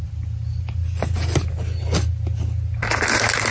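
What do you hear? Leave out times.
Kraft paper snack pouch being torn open and handled.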